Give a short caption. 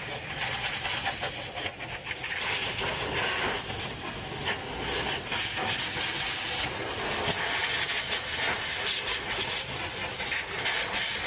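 Hand-held spray gun with a long nozzle hissing steadily as it is played over a freshly washed engine bay, the sound swelling and dipping a little as the nozzle moves.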